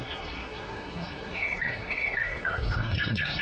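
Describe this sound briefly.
Several songbirds singing: varied whistled phrases and chirps.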